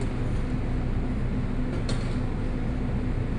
Yilan Transfer Station, Yilan City - In convenience stores
In convenience stores
Sony PCM D50+ Soundman OKM II
Yilan County, Taiwan